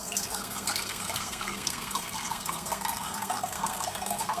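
Water pouring into a cooking pot, filling it for blanching spinach. It starts about half a second in as a steady splashing and stops abruptly near the end.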